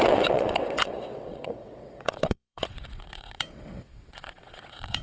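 Consumer fireworks artillery shell bursting: a noisy wash that fades over about two seconds, with sharp cracks scattered through it. The sound cuts out briefly about halfway, then a few fainter cracks follow.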